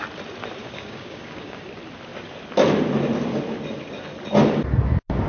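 Road traffic, with a vehicle passing close and loud about two and a half seconds in. The sound drops out briefly near the end, then a steady low rumble follows.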